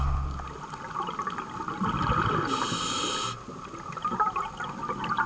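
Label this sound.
scuba regulator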